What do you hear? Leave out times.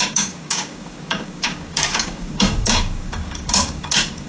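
Hand socket ratchet clicking in short, irregular runs as bolts are worked loose.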